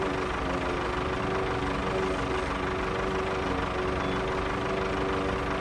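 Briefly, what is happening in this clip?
Small electric motor of a DIY miniature toy tractor running steadily with a constant whining hum.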